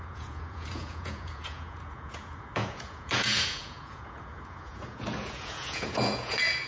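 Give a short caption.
Irregular clicks, taps and knocks of hard plastic and metal parts and hand tools handled during repair of a spray drone's arm-lock mechanism, as a rubber sleeve, bolt and spring are fitted and a screw is driven.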